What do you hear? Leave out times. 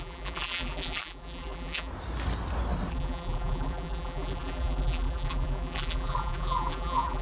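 A pistol crossbow being readied.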